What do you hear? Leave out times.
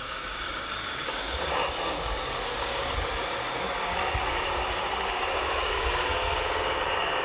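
A radio-controlled MAN tipper truck model runs steadily with the hum of its electric motors and a simulated truck engine sound, joined by the loader model's motors.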